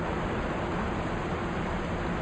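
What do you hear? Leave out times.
Heavy rain falling steadily in a thunderstorm, an even hiss that holds at the same level throughout, with no thunder claps.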